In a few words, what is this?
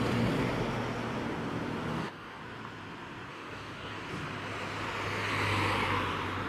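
fire engine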